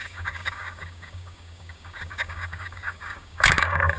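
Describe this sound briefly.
Rustling and rubbing handling noise from a camera mounted on a paintball bow as it is moved about, over a steady low hum, with several sharp clicks or pops scattered through.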